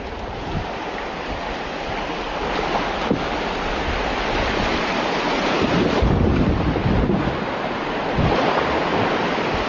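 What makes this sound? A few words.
river rapids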